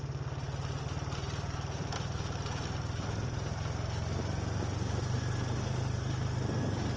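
Motorcycle engine running steadily at a low, even pitch, slowly getting a little louder.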